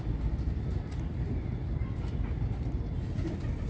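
Steady low background rumble, with a few soft rustles of green fodder as young goats pull at it and eat.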